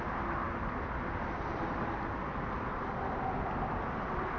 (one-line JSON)
{"title": "Pulaski Bridge, Long Island City, NY, Verenigde Staten - Bridge traffic", "date": "2019-11-04 16:33:00", "description": "Zoom H4n Pro", "latitude": "40.74", "longitude": "-73.95", "altitude": "4", "timezone": "America/New_York"}